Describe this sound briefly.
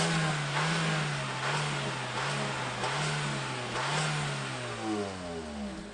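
Changan CS35 Plus's 1.4-litre turbocharged inline-four idling steadily, heard under the open bonnet with the engine still cold.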